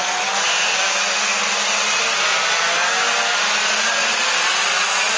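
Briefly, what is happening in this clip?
Several quarter-scale RC sprint cars' small two-stroke gas engines racing together, with overlapping whines that rise and fall as each car accelerates down the straights and lifts for the turns.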